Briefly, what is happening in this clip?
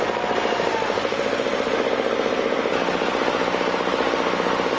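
Heavy tractor diesel engines running hard under load in deep mud, a loud steady rapid clatter.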